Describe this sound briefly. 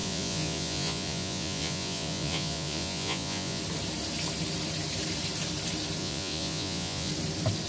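Steady sizzling of food frying in a pan, over a steady low hum, with occasional sharp taps of a knife on a wooden cutting board as cabbage is sliced.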